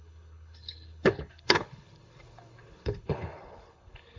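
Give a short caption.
Hands working at a wooden horizontal beehive as the glass jar feeder of sugar syrup is lifted off.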